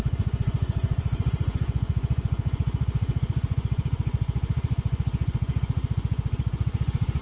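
Small automatic scooter engine idling steadily, a rapid even beat of about a dozen pulses a second that neither rises nor falls.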